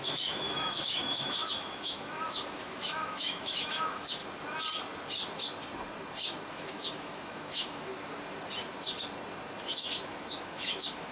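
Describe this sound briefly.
A flock of Eurasian tree sparrows chirping: many short, sharp high chirps, several birds at once.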